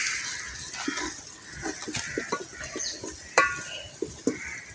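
Wooden spoon stirring chopped tomatoes in an aluminium pot: a scatter of soft knocks and scrapes, with a few faint animal calls in the background.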